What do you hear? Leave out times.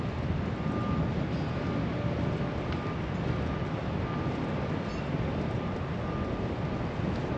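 Steady outdoor rumble of motor vehicles.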